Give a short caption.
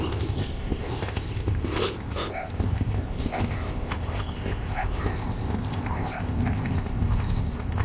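Cavapoo dogs eating raw minced meat from a stainless steel bowl: wet chewing and licking with scattered short clicks against the metal, and a few brief high squeaks.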